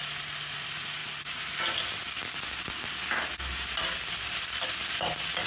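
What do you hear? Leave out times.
Diced sausage, onion and vegetables sizzling in a wok, stirred and tossed with a metal spatula that scrapes and clicks against the pan.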